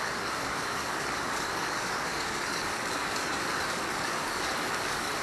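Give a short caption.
Heavy rain falling in a steady downpour.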